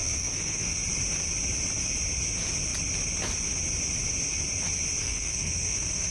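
Dense chorus of night insects, a steady high-pitched shrill that never lets up, with a couple of faint clicks about two and a half seconds in.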